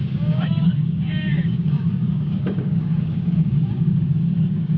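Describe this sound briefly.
Roller coaster station machinery.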